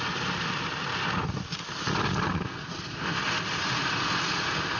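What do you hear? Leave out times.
A Liberty 500-gram fireworks fountain burning.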